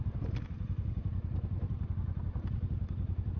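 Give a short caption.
Motorcycle engine running steadily on a descent down a rough, rocky dirt trail, with scattered short clatters and knocks as the bike jolts over stones and ruts.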